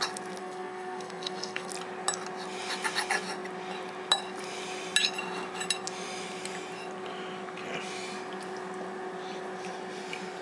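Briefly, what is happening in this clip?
Metal fork clinking and scraping on a ceramic plate while a fried egg is cut and eaten.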